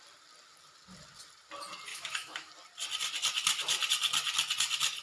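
Whole nutmeg being rubbed quickly back and forth on a small metal hand grater, a fast rhythmic rasping. A few light strokes come about two seconds in, and it settles into a steady run from about three seconds.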